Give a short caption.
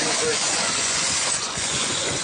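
Indistinct voices of people talking in the background.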